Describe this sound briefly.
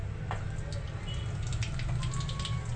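A papad deep-frying in hot oil, sizzling steadily with scattered sharp crackles.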